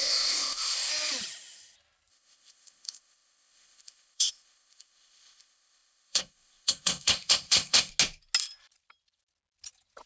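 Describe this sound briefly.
Rotary tool with a small polishing wheel spinning down after being switched off.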